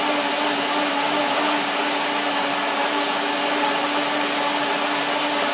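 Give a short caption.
Countertop blender with a glass jar running steadily at one even motor pitch, puréeing Swiss chard, banana and apple-lemon juice into a green smoothie.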